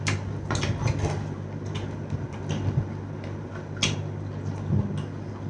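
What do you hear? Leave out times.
Eating sounds of hand-eating at close range: irregular sharp smacks and clicks of chewing and lips.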